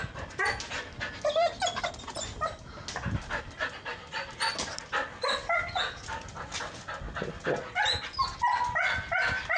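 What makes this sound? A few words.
dog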